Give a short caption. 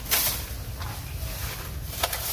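Overgrown vines being pulled and cut, rustling and tearing in repeated sudden bursts over a low rumble.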